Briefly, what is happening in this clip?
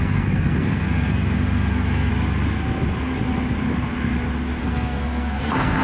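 Six-wheel dump truck diesel engines running as a truck lowers its tipped bed and drives off across the field, with the engine note shifting a few times.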